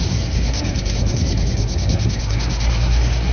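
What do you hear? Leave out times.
Low, uneven outdoor rumble, typical of wind on a phone microphone.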